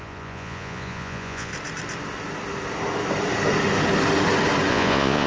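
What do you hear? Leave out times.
Yellow self-propelled track maintenance machine passing close by, its diesel engine running and wheels rumbling on the rails.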